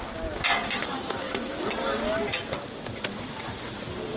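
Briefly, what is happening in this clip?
Hotteok sizzling in oil on a flat steel griddle. Sharp metal clinks come several times as a steel spatula and a hotteok press strike the griddle while the pancakes are pressed flat and turned.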